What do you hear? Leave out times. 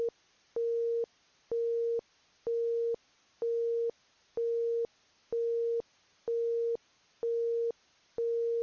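Isochronic tone.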